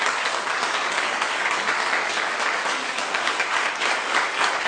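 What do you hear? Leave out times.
Audience applauding steadily.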